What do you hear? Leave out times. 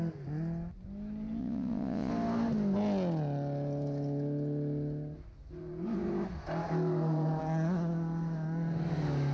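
Rally car engine driven hard at full throttle, its pitch climbing through each gear and dropping sharply at the gear changes and lifts, heard from inside the cockpit.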